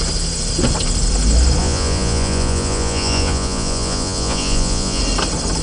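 Plow truck's engine running, a steady low rumble heard from inside the cab that swells briefly about one and a half seconds in.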